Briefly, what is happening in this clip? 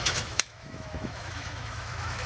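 Warrior infantry fighting vehicle's engine running steadily under wind noise on the microphone.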